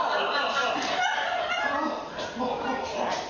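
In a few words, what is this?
audience laughter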